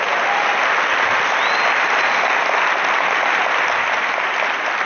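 Large audience applauding, a dense even clapping that eases off slightly near the end.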